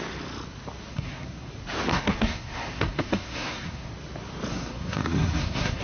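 Domestic cat purring softly and steadily while being stroked, with a handful of sharp clicks and rustles from about one and a half to three seconds in.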